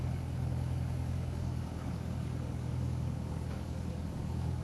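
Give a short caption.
Diesel engine of a JCB backhoe loader running steadily while it digs a trench.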